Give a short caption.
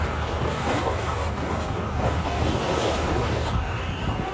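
Small dinghy under way across calm water: a steady low motor drone with water rushing and wind buffeting the microphone.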